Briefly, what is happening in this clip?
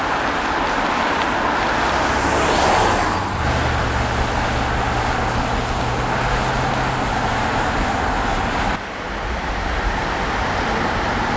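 A car driving at speed on a road, with steady tyre, wind and engine noise.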